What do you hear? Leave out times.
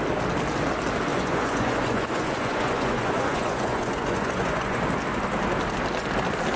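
Steady rush of road traffic on a street, tyre and engine noise with no single vehicle standing out.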